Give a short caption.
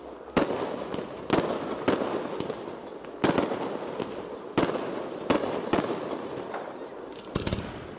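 Aerial firework shells bursting one after another: sharp bangs, each trailing off in a rumbling echo.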